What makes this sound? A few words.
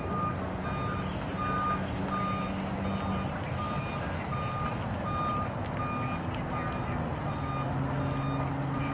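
backup alarm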